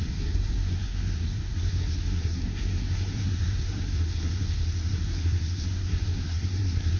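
Boat running under way: a steady, loud, low rumble of the outboard motor mixed with water and wind noise.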